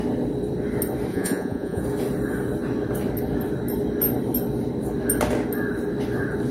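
Charred skin being peeled by hand off a fire-roasted brinjal over a steel bowl: faint, scattered soft crackles and ticks, a few sharper ones about four and five seconds in, over a steady low hum.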